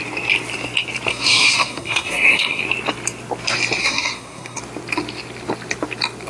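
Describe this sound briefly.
A person chewing a mouthful of chicken thigh with bacon in a creamy sauce.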